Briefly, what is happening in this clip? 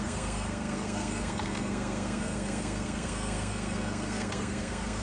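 Mini excavator's diesel engine running steadily under the operator's seat while the bucket digs. There is a constant low drone with a few faint clicks.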